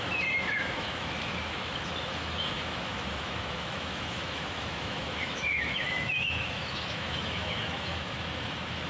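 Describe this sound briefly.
Common blackbird singing in three short bursts of quick chirping, warbling notes.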